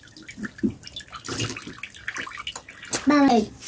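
Watermelon juice trickling and dripping from a metal strainer into a pot of juice, with a few light knocks. A short voice is heard about three seconds in.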